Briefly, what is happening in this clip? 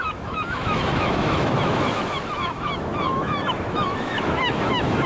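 Ocean surf washing in slow swells.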